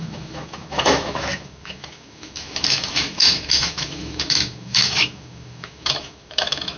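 Light clicks and knocks of a miter saw's hold-down clamp and a homemade extension bracket being handled and fitted onto the saw's fence, a scattered series with the loudest about three and a half seconds in.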